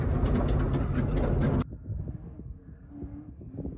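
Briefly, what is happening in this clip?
Prerunner truck's engine running under load inside the open, roll-caged cab while driving fast over rough desert sand, with knocks and rattles from the chassis.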